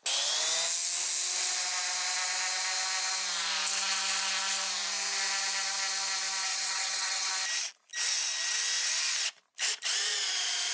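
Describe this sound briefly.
A cordless drill-driver driving a screw into the part of an antique iron: short bursts of the motor.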